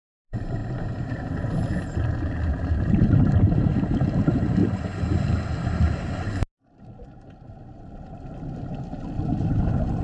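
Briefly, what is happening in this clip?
A motorboat running over open water.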